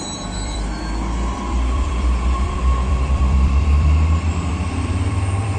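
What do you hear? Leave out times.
SNCF X 76500 (Bombardier AGC) diesel railcar idling with a steady hum.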